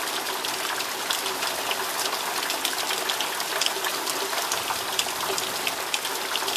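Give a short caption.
Heavy rain falling steadily.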